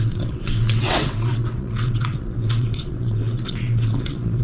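Close-up biting and chewing of a fried pork chop, the crisp fried coating crackling in short sharp crunches. A low hum pulses steadily about twice a second underneath.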